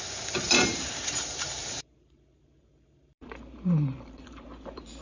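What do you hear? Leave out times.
Scrambled eggs with spinach sizzling in a nonstick frying pan.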